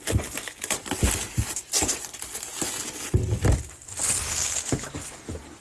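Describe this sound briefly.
Plastic shrink wrap crinkling and tearing as it is stripped off a trading-card hobby box, amid irregular cardboard knocks, taps and scrapes as the box is opened and a pack is pulled out.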